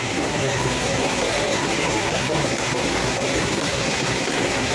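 Steady rain falling on a grassy yard and trees: an even hiss with small ticks of drops, at a constant level.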